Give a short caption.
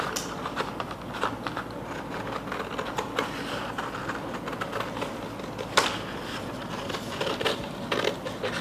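Scissors cutting a chart-paper blouse pattern apart: a run of small, irregular snips and paper rustling.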